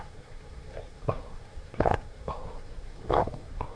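A person gulping a drink from a glass, several separate swallows about a second apart, picked up close to the microphone.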